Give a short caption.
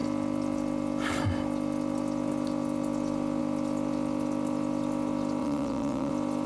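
Small aquarium's air-driven sponge filter running: a steady electric hum from the pump with water bubbling.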